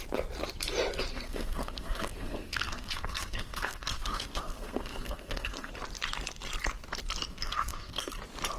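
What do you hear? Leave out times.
Close-miked eating of sea snail meat in chili sauce.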